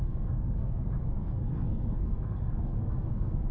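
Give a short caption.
Steady engine and tyre noise inside a moving shuttle bus at motorway speed, with a few faint clicks.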